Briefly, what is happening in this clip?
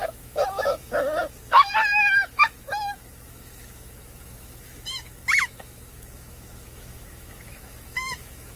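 High-pitched animal calls: a quick run of short calls.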